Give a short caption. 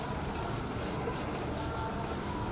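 A cloth duster wiping a chalkboard.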